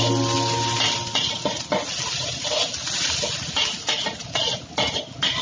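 Metal spatula scraping and clinking against a steel wok in irregular strokes while chopped shallots, chillies and dried anchovies sizzle in a little oil.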